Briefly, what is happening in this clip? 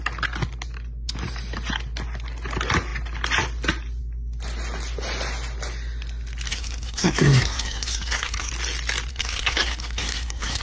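Plastic wrapping crinkling and tearing as a Panini Prizm hanger box is opened and its shrink-wrapped stack of trading cards is pulled out and unwrapped.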